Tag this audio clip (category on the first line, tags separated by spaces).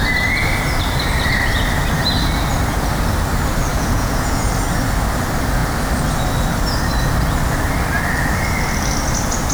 Soundscapes > Nature
artistic-intervention raspberry-pi alice-holt-forest